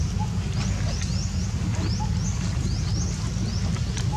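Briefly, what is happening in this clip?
Outdoor ambience: a steady low rumble under repeated short, high chirping calls. A few sharp clicks stand out.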